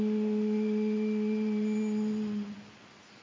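A voice holding one long, steady note of chanted Quranic recitation (tilawah), which ends about two and a half seconds in.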